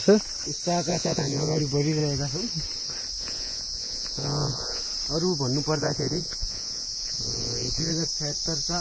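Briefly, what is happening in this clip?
A steady, high-pitched chorus of insects in the forest, unbroken throughout.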